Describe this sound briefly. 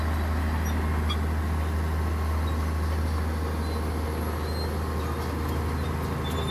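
A LiuGong crawler bulldozer's diesel engine running under load as the blade pushes rocky soil.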